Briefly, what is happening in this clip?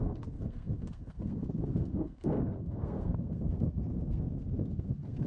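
Hooves of a mule and a horse walking over a rocky granite trail, a steady clip-clop.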